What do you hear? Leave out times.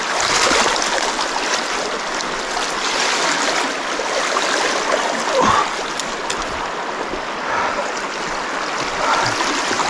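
Fast river current rushing steadily.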